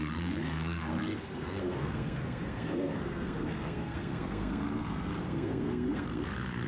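Motocross dirt bike engine revving hard, its pitch climbing and dropping again and again through gear changes and corners, heard close up from the rider's own bike.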